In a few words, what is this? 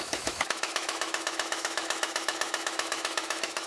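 power hammer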